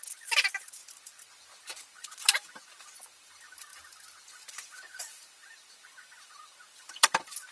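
Metal garlic press being handled and squeezed: scattered short clicks and scrapes, with a sharper clack about seven seconds in.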